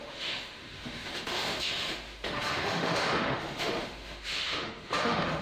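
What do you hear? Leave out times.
Thin sheet-metal shelving panels scraping and sliding against steel shelving frames as they are handled and fitted. The sound comes in several long rasping strokes with a few knocks between them.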